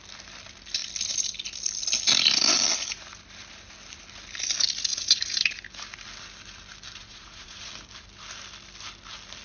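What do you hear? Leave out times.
Crackling and crinkling as slime ingredients are handled over a glass bowl: white glue squeezed out and a white foamy mass stirred by hand.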